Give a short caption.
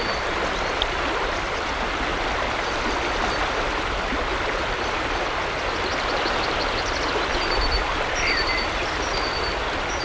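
A river flowing steadily past and over a rock shelf at the water's edge, a constant even rush of water. Small birds chirp over it in several short runs of high notes.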